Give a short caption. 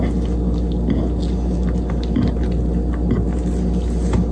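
A steady low hum with scattered soft clicks and taps over it.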